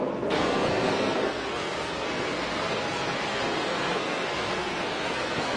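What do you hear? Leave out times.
Rumble of a train running past and away.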